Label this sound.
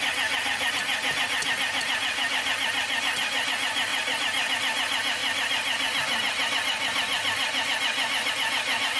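engine starter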